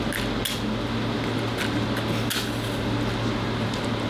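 A few light clicks and taps from a cardboard safety-match box being opened and a match being taken out, four in all and spread over about two and a half seconds. A steady low hum of an air conditioner runs underneath.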